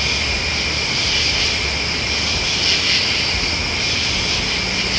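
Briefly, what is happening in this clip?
Night insects calling: crickets keep up a steady high trill.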